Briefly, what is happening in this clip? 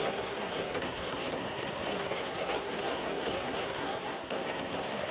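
Rain pattering steadily on a car's roof and windshield, heard from inside the closed cabin, with a few louder single drop ticks now and then.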